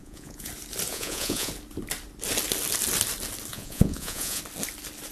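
Plastic shrink-wrap film crinkling and rustling in uneven bursts as it is peeled off a cardboard vinyl box set. A single short knock comes about four seconds in.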